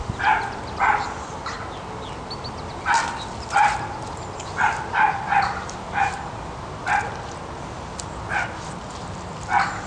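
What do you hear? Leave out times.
A dog barking: about a dozen short barks in uneven ones and twos.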